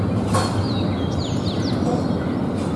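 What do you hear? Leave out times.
Many short bird chirps and calls over a steady background rumble.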